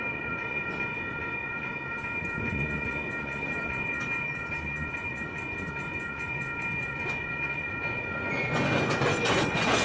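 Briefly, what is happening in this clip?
Railroad crossing bell ringing steadily as a train of tank cars rolls slowly past, with a low rumble and scattered clicks of the wheels over the rail joints.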